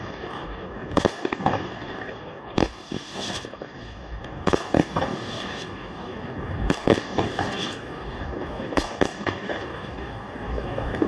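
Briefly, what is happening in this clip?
Weco 27 Titans firework cake firing.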